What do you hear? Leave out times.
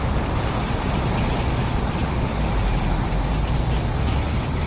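Car driving along a country road, heard from a camera on its hood: a steady rush of wind and tyre noise over the engine's rumble.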